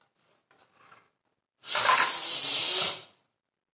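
Floor-standing bike pump worked through one downstroke of the handle, air hissing out for about a second and a half, after a few faint ticks.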